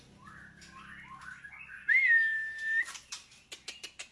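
Young male white-rumped shama calling in its cage: a few short chirps, then one loud, steady whistled note about a second long that swoops up into its pitch. A quick run of sharp ticks follows near the end.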